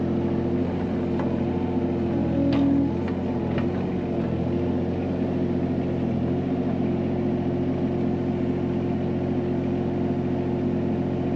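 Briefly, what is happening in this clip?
John Deere 17G mini excavator's diesel engine running steadily while digging.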